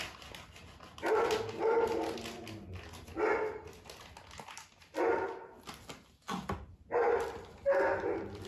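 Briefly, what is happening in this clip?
A dog barking: one short bark early on.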